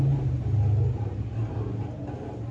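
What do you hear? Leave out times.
Steady low mechanical hum, with a metal spoon scraping and stirring milk and vermicelli in an aluminium pot.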